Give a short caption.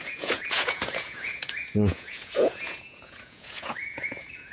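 Footsteps and rustling through leaf litter and undergrowth, with a few brief low grunt-like sounds and a faint steady insect drone behind.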